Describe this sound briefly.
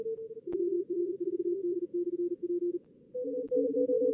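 Simulated high-speed Morse code (CW), about 38 words per minute, from a contest logger's practice mode: keyed tones at several pitches, often two signals overlapping as two radios run at once, over a narrow band of receiver hiss. A few faint clicks sound now and then.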